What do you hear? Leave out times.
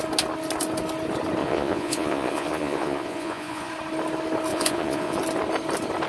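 A fishing boat's motor runs as a longline is hauled in.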